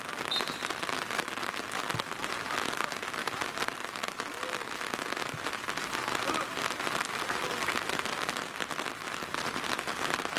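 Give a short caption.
Rain falling steadily: a dense, even crackle of drops that goes on without a break.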